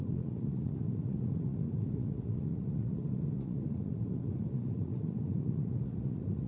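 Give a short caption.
Airbus A330-200 airliner in flight: its engines and the airflow make a steady low rumble that does not change, with a few faint ticks above it.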